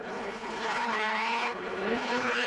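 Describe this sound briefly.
Small 50cc two-stroke racing minibikes running at high revs through a corner. Their engine notes rise and fall as the riders ease off and open the throttle.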